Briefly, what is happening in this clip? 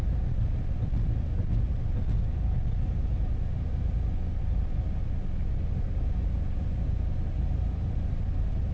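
Steady low road and engine rumble heard inside the cabin of a vehicle driving along a wet highway.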